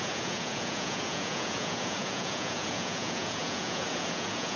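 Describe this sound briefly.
Large waterfall.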